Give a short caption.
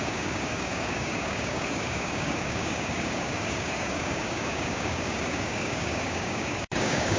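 The Penna River in flood, its heavy flow rushing past in a loud, steady wash of water noise.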